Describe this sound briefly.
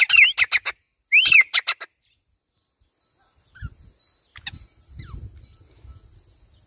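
Grey francolin calling.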